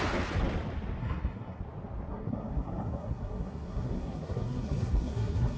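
Thunder: a sudden crack right at the start that fades over about a second, then a continuous low rumble.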